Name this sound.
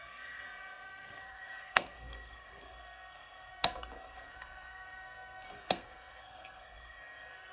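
IPL hair remover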